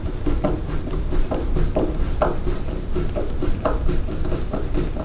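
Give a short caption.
A hand screwdriver drives a wood screw through a plastic flush-mount rod holder base into an oak block, with a series of faint, irregular ticks and creaks as it turns.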